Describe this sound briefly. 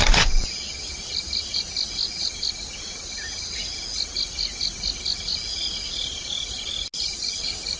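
Crickets chirping in a steady, rapidly pulsing night chorus.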